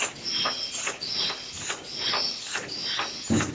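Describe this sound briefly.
JD-260 cellophane overwrapping machine running.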